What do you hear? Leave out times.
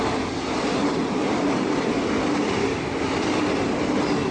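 Queensland Rail electric multiple-unit train running past the platform.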